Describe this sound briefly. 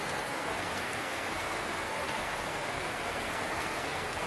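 Steady rain falling on tree leaves and a wet concrete yard, an even hiss that holds without a break.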